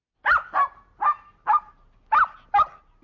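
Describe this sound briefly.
A donkey braying in a steady run of about a dozen evenly spaced calls.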